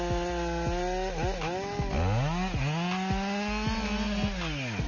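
Two-stroke gas chainsaw running at full throttle while cutting into a standing tree trunk. Its engine note holds high, dips and wavers under load about one and a half seconds in, climbs back and holds, then drops away near the end.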